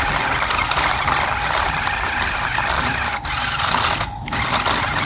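Small electric motor and plastic gears of a toy RC rock-crawler whirring steadily as it strains to tow a toy dump truck on a chain, with two short breaks in the sound late on.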